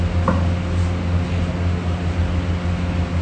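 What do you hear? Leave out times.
Handheld corded electric facial massager buzzing steadily with a low, rapidly pulsing hum as it is pressed and moved over the face and neck.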